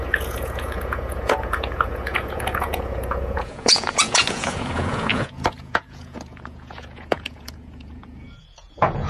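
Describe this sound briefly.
Car tyres crushing one object after another.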